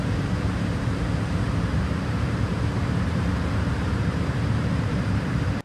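Steady, loud low mechanical rumble with a faint steady hum running through it.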